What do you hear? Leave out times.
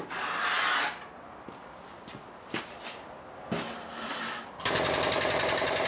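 A handheld pneumatic air tool working a sheet of metal.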